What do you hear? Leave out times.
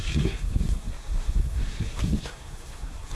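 Two young dogs, a pit bull and an American Staffordshire terrier puppy, play-wrestling, with scuffling and low, irregular rumbling growls throughout.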